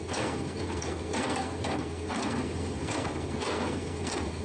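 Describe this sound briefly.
Hydraulic excavator's diesel engine running steadily under load while its knife bucket chops into a felled oil palm trunk, slicing it into discs.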